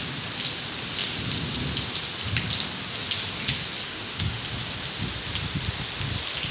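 Heavy rain falling steadily on paving and garden foliage, a dense patter of drops with a low, uneven rumble underneath.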